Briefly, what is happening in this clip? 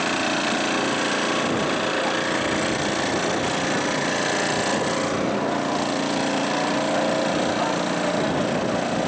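Several small engines running steadily at once, overlapping into a continuous loud din, with voices underneath.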